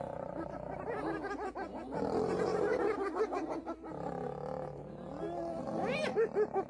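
A group of spotted hyenas calling over one another in a scuffle with lions: overlapping whoops, squeals and giggles, with deeper growling underneath. About five and a half seconds in come a run of short squeals that rise and fall, and the calling fades just before the end.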